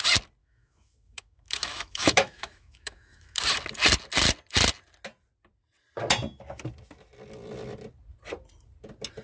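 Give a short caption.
Metal hand tools, a wrench and a screwdriver, clinking and scraping against a Chevy Vortec cylinder head's valve spring and rocker while prying at the valve keepers.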